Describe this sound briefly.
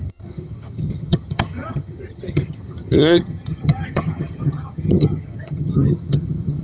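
A football being kicked and caught during goalkeeper drills: sharp, scattered thuds of the ball on boots and gloves.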